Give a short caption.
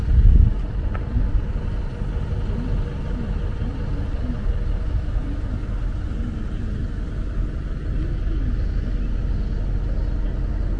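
Steady low rumble of a vehicle running.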